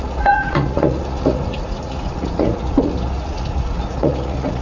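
Irregular metallic clinks and knocks, about eight, a few with a short ring, the loudest about half a second in: bolts and tools being worked against a fabricated steel engine-mount bracket whose bolt holes are too tight. A steady low rumble underneath.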